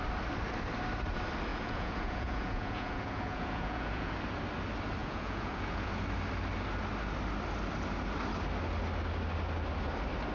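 Steady outdoor urban background noise: a continuous low rumble with a hiss above it, swelling a little about two-thirds of the way through.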